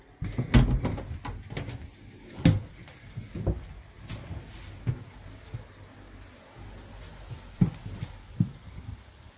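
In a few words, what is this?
door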